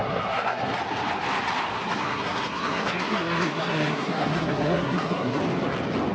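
A CF-18 Hornet fighter jet's twin General Electric F404 turbofan engines passing overhead in flight: a loud, steady rush of jet noise.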